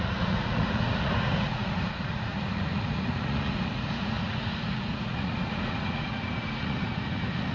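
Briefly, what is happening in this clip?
Claas Lexion 770 combine harvester at work in wheat: a steady, unbroken drone of its engine and threshing machinery.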